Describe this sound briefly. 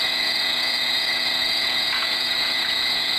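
Steady night chorus of insects and frogs with several unchanging high-pitched drones. Late on comes a short run of about a dozen quick high chirps.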